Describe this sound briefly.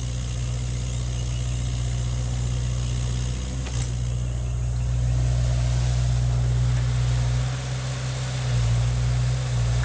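An engine running steadily with a low hum.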